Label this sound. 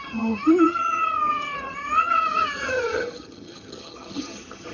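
child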